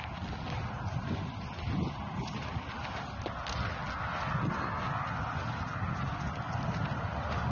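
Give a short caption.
Irregular footsteps on gravel and dirt from a person and a leashed dog walking, with soft crunches and a few light knocks.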